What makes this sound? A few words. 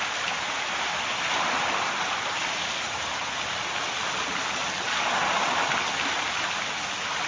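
water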